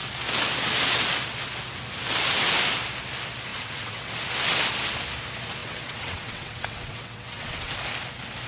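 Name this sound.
plastic film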